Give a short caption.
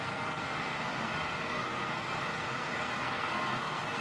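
Steady, loud running noise of spray-painting equipment: a water-curtain spray booth's fan and water together with a siphon-feed air spray gun in use. The noise holds even throughout, with a faint hum of several steady tones under the rush of air.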